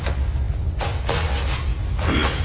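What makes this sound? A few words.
breathing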